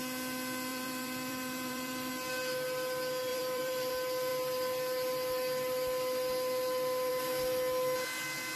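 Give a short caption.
PrintNC CNC router's spindle running with a steady whine while an end mill cuts 6061 aluminium under mist-coolant hiss; the tone of the cut shifts several times.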